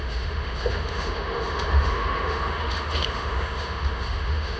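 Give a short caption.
Kayak paddle strokes: the blades dipping and pulling through calm water, with small splashes and drips, over a steady low rumble.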